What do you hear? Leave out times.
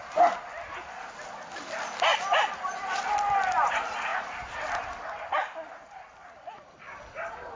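Hunting dogs barking and yelping in clusters of quick, sharp barks.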